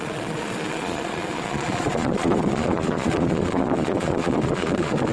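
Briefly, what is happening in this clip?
Car driving with a window open: steady engine and road noise.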